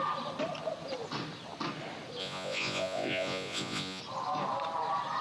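A few sharp metal clicks from pliers and an Allen key working the bolt on a water heater's heating-element flange, the loudest about halfway through. Birds call faintly in the background, with a held call near the end.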